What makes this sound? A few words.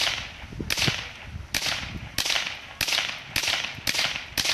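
rifle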